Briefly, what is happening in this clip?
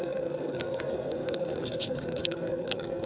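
Steady wind and road noise on a bike-mounted action camera as a road bike rolls along at cycling speed.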